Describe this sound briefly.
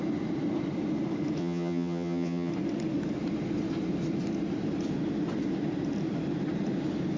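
Steady cabin drone of a jet airliner on its approach to land, heard from the rearmost cabin seats: engine and airflow noise, deep and even. A few faint clicks break through.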